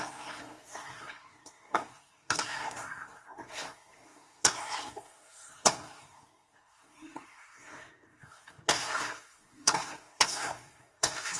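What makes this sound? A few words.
spatula stirring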